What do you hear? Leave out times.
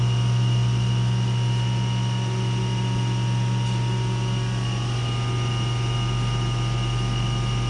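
Dover hydraulic elevator's pump motor running with a steady electric hum.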